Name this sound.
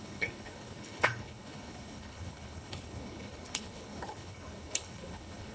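vegetable stems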